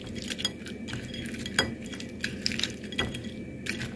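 Hands mixing raw shell-on prawns with seasoning on a ceramic plate: faint, irregular clicks of shells and fingertips tapping the plate as the prawns are turned and rubbed, with one sharper click about two seconds in.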